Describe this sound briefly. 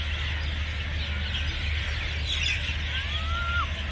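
Many birds chirping together in trees, a dense high twittering.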